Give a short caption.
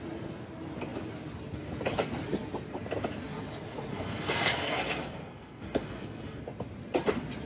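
CSX freight train's mixed freight cars rolling past close by.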